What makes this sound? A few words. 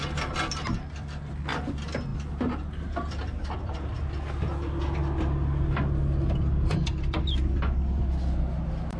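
vehicle engine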